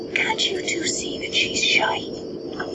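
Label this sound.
whisper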